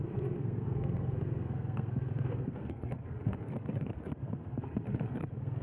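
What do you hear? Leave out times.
Small motorcycle engine running steadily at low speed, with frequent rattles and clatter as the bike rides over a rough dirt path.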